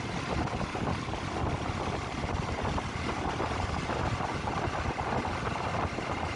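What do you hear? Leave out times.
Motorcycle on the move: a steady rumble of engine and road noise with wind rushing and buffeting over the microphone.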